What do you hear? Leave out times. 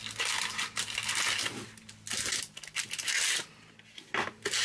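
Packaging crinkling and rustling in irregular bursts while a set of coasters is unwrapped, with a few sharp clicks and knocks from handling.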